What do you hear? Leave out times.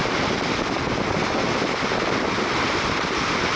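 Water rushing through an open dam spillway gate, carrying broken ice floes downstream as ice is passed through the dam: a loud, steady rush.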